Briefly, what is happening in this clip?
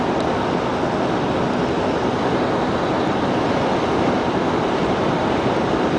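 Steady rushing road and wind noise inside a car's cabin as it drives at highway speed, with no change in pitch.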